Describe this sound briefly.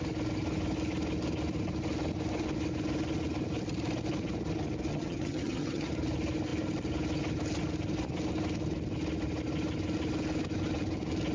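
Outrigger fishing boat's engine running steadily at a constant pitch, a loud unbroken drone.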